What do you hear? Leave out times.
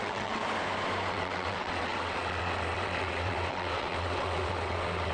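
Class 150 Sprinter diesel multiple unit approaching and passing.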